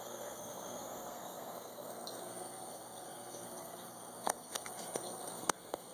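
Aquarium air stone bubbling: a steady watery hiss, with a quick series of sharp clicks in the last two seconds.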